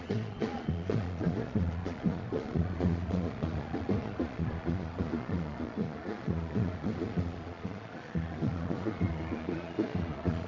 Ramblas, Barcelona, Spain - Papeles Demonstration
Demonstration of people "without papers" Drums, cheering. Sony MS mic